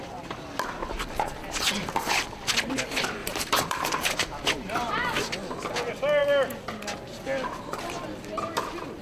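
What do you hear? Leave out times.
Pickleball rallies: repeated sharp pops of paddles hitting the plastic ball, here and on neighbouring courts, over background voices talking.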